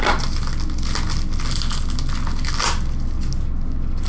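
A sealed hockey card box and the wrapped pack inside being torn open by hand: crinkling and tearing of the wrapper, with two sharp snaps, one just after the start and one near three seconds in.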